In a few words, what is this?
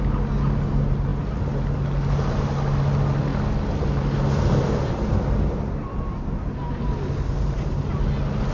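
ocean waves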